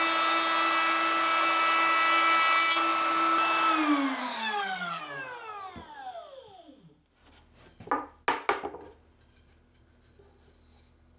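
Trim router running at full speed under a router table while a bearing-guided chamfer bit cuts along the edge of a pine board; the cutting noise stops about two and a half seconds in. The router is switched off about a second later and its whine falls steadily in pitch as it spins down over about three seconds, followed by a few sharp knocks of wood being handled.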